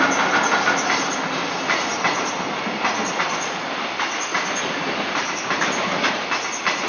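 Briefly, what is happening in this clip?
Container freight train wagons rolling past at close range, wheels clattering steadily over the rail joints.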